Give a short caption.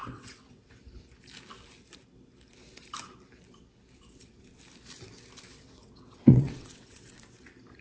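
Close-up eating sounds: chewing, and a fork cutting into fried eggs on a paper plate, with many small scattered clicks and taps.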